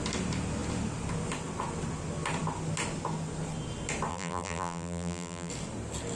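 Scattered light clicks and taps from hands handling a 3D-printed plastic enclosure and fitting a knob onto its rotary encoder, over a faint steady low hum.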